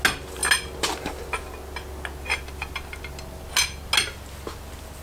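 Sharp metallic clanks and clinks of a wrench and socket on the wheel nuts of a Unimog truck's front wheel, each with a short ringing tail. A few come in quick succession near the start and more around three and a half seconds in.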